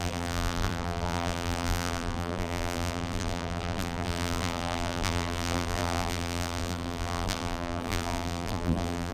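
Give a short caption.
Indistinct voices talking in the background over a steady low hum, with scattered clicks and knocks.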